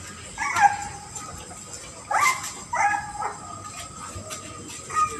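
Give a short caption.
Young puppies whimpering and yelping.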